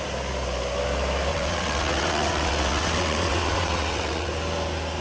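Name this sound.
vehicle engine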